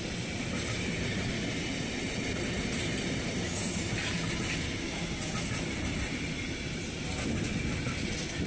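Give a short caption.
Wagons of a long container freight train rolling past at close range: a continuous rumble of steel wheels on the rails, with clicking as the wheelsets run over rail joints.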